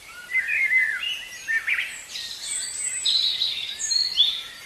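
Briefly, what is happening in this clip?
Several small birds chirping and calling in the trees: a busy, overlapping chorus of short, quick chirps and whistled notes, with brief lulls.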